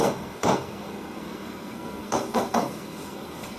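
Soft-faced mallet with plastic faces tapping an aluminium pillar-block casting down onto a parallel in a milling-machine vise to seat it flat: two taps, then about a second and a half later three quick taps.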